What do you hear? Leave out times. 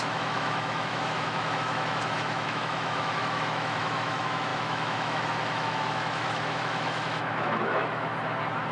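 Fire engine idling steadily, its engine note constant throughout, with scattered sharp clicks.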